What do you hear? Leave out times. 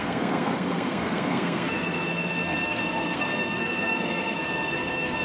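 Long Island Rail Road electric multiple-unit train in an underground station: a steady rumble under a high electric whine from its propulsion.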